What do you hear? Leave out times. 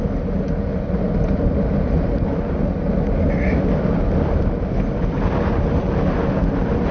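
Steady, loud wind rushing over the microphone during a fast downhill ride.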